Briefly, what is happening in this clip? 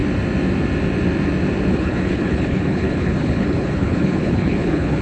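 A steady low machine hum.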